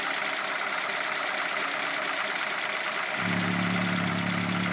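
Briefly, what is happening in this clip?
Ford Galaxy 2.0i petrol engine (code NSE) idling steadily.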